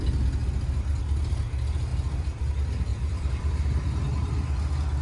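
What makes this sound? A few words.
truck engine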